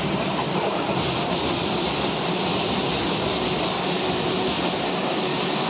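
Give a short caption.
Keihan 6000 series electric train pulling out of an underground station.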